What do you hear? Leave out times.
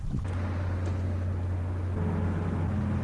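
Pickup truck driving past on a road.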